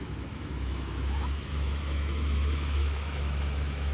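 Distant rumble of an approaching freight train hauled by a Class 185 electric locomotive, growing louder about a second in.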